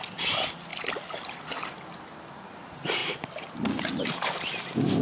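A boxer dog moving in shallow river water at the bank, with a few short, scattered splashes and a quiet moment in between.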